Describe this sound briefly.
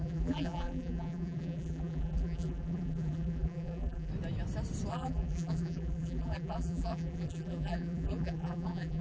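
Steady low rumble of road and engine noise inside a moving car's cabin, with a woman's voice talking in snatches over it.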